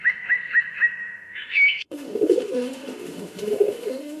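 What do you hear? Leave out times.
A bird chirps a quick run of high notes.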